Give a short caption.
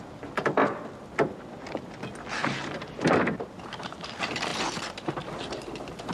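A car boot being opened and rummaged through: a string of clicks, clunks and rustling as objects inside it are shifted about.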